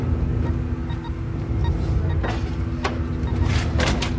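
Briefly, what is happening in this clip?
Ambulance van idling with a steady low rumble and hum.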